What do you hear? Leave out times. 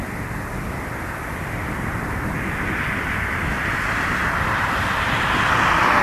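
The IAE V2500 turbofan engines of an Airbus A320 at takeoff power as it climbs away after liftoff.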